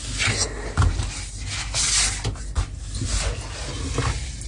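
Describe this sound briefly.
Glossy paper magazines being handled and laid out on a table: soft paper rustling and sliding.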